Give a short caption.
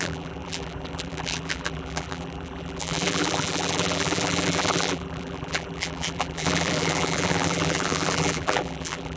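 Hammer rapidly striking thin sheet steel against a steel anvil to bend and form it. The blows come in fast runs.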